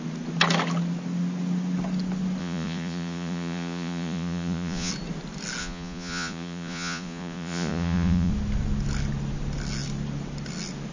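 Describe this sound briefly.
Fishing gear handled aboard a kayak: a few scattered knocks.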